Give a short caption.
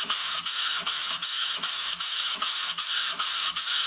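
Small homemade prototype steam engine running steadily.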